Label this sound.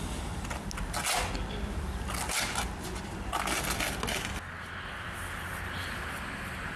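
trowel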